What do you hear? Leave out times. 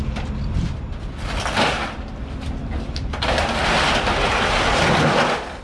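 Steady engine rumble under repeated clanks, knocks and rattles of scrap metal.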